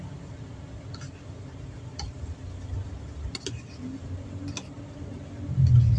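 A metal spoon clicking lightly against a ceramic bowl now and then as oats are stirred, about one click a second, over a low steady hum. A short low rumble about six seconds in is the loudest sound.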